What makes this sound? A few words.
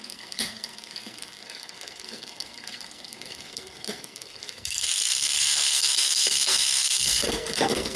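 bicycle chain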